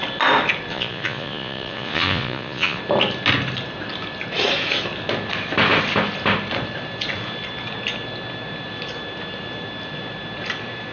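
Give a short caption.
Close-up eating by hand from a steel plate: wet mouth smacks and chewing of a rice meal, with fingers mixing rice and scraping and tapping the plate.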